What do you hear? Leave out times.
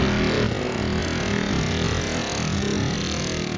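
Several racing go-kart engines running together through a chicane, their engine notes rising and falling as they brake and accelerate.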